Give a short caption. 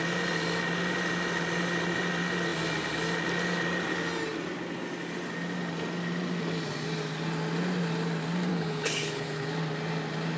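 Crawler excavator's diesel engine running steadily, with an even hum.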